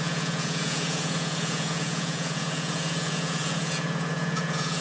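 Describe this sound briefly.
Bench grinder motor running steadily with an abrasive wheel, as the sheet-steel telephone case and base plate are rubbed against it to strip them to bare metal.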